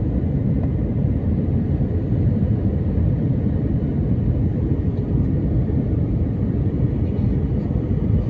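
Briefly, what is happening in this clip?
Airliner cabin noise on a night landing approach.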